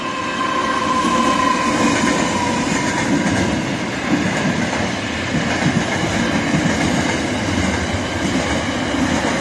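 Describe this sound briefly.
Freight train passing close by at speed.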